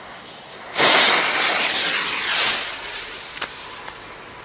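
A jet-flame torch lighter hissing as it lights the green fuse of a Cobra 3 firecracker, starting suddenly about a second in and lasting nearly two seconds before fading.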